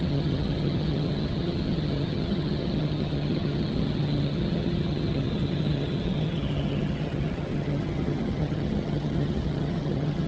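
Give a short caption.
Touchless automatic car wash running around the car, heard from inside the cabin.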